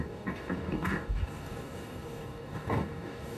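Several short knocks and bumps of handling noise from a phone held close and moved about. The loudest comes a little over half a second in and another about two and a half seconds in, over a faint steady hum.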